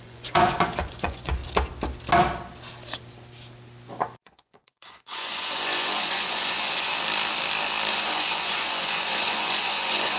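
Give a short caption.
Hand tools knocking and clanking against the truck's front-end steel a few times.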